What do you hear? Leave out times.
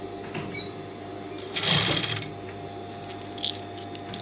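Industrial sewing machine with its motor humming steadily while fabric is fed and positioned under the needle.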